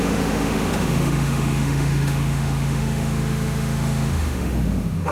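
John Deere S180 riding mower engine running on its test start after a deck-belt replacement. Its note changes about half a second in, and it shuts off about four seconds in and winds down. It is running normally, which the owner reads as the new belt working.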